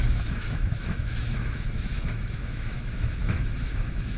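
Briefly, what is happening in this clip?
Ranger Comanche bass boat running fast across choppy water: the steady drone of its outboard motor under the rush of wind and water.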